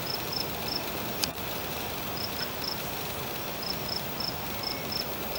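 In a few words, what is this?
insect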